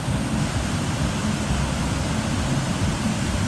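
Steady, even rush of water pouring over a waterfall.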